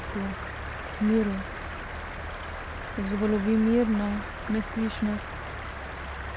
Drava river, human voice, excavator on opposite riverbank